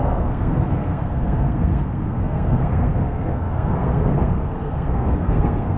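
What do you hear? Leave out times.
Shanghai Metro Line 7 type 07A02 electric train running at speed, heard inside the passenger car.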